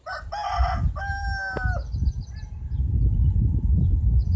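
A rooster crows once, a harsh start about half a second in that turns into a long held note ending near two seconds, with small birds chirping high and a low rumble underneath.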